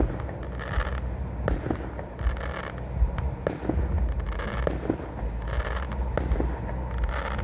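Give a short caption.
Fireworks display.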